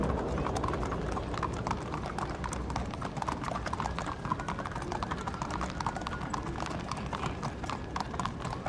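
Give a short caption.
Hooves of several racehorses walking, an irregular, overlapping clatter of many hoofbeats as the horses are led along.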